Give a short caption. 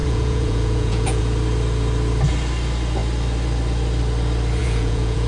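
Steady low electrical hum of room background noise.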